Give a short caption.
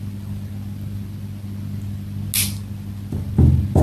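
Nail clipper snipping fingernails.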